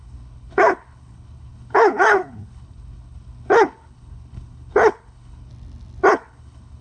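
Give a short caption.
Young Doberman pinscher barking at a beetle.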